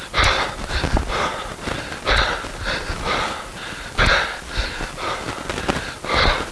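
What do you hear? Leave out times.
A man breathing hard under the exertion of kettlebell swings and cleans.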